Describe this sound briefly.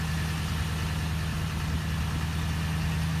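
Pickup truck engine running steadily as the truck drives slowly along a muddy dirt road.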